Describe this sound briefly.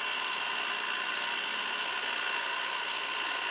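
Milling machine end mill cutting a copper bar: a loud, steady machining sound with several steady high tones.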